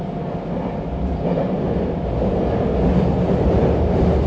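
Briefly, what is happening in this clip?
Running sound inside a Tokyo Metro 02 series VVVF-controlled subway car: a steady rumble of wheels and motors with a thin motor whine that slowly falls in pitch.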